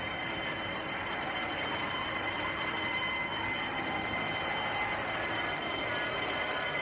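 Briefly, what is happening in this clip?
Anime soundtrack effect.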